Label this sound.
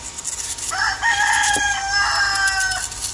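rooster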